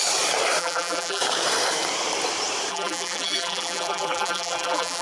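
Leaves and twigs rustling and crackling as monkeys climb through a small tree, busiest in the first two seconds. About three and a half seconds in comes one short, high-pitched chirp.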